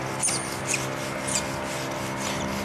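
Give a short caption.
Whiteboard being wiped clean by hand with an eraser: soft, repeated rubbing strokes.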